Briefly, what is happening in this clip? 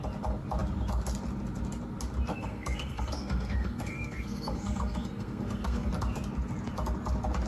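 Typing on a Mac laptop keyboard: irregular runs of soft key clicks with short pauses between. Small birds chirp in the background, over a steady low hum.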